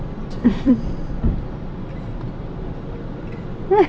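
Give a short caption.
A ramune bottle being opened by pushing its glass-marble stopper down.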